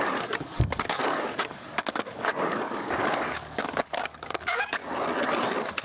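Skateboard wheels rolling on smooth concrete in long swells, broken by many sharp clacks of the board and trucks hitting the concrete, with a heavy thump about a second in.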